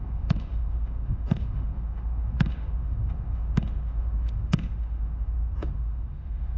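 A football being juggled with the inside of the right foot: six dull thuds about a second apart, then a short pause and a few quicker knocks of the ball near the end. A steady low rumble runs underneath.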